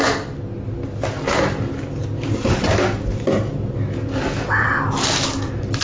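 A cardboard takeaway food box being opened and its contents handled: several sharp taps and knocks about a second apart, then a quicker run of clicks and rustling, as of plastic-wrapped cutlery and foam containers, near the end.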